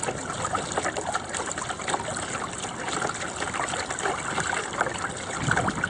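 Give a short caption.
Water trickling and gurgling along the hull of a small sailing dinghy, a 1988 Bauer 10, as it moves through the water: a steady, continuous splashing with no break.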